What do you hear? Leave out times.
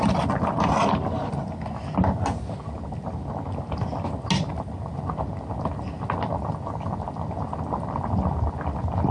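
Mutton karahi simmering in a steel pot, a steady low bubbling.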